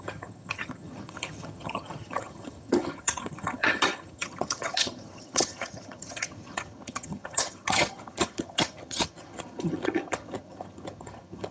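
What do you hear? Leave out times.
Close-miked chewing of quail balut, with many sharp wet clicks and crunches from the mouth.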